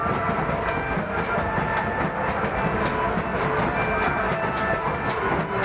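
Loud, fast, unbroken drumming on large stick-beaten procession drums, a dense rhythmic clatter of hits.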